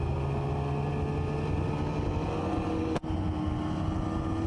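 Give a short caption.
Ski-Doo snowmobile's two-stroke engine running steadily while riding.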